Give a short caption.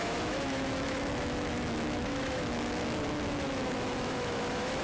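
ZMR250 mini-quadcopter's electric motors and propellers whining as it flies, recorded by its onboard camera: loud and distorted. The pitch holds steady.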